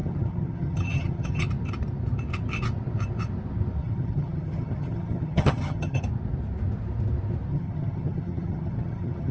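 Metal spoon clinking and scraping against a small bowl and a glass mixing bowl as curry powder is knocked out: a quick run of light clinks, then one sharper knock a couple of seconds later, over a steady low background rumble.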